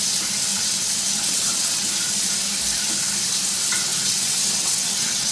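Kitchen faucet running steadily into the sink during hand washing, an even hiss of water, with a low steady hum underneath.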